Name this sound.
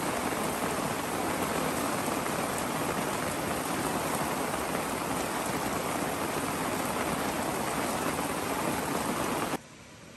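rain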